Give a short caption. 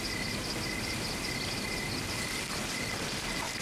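Insects chirping steadily as a fast, even pulsing trill, like crickets at night.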